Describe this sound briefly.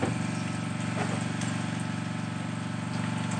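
Small engine running steadily at a constant speed, with a few faint clicks and crackles over it.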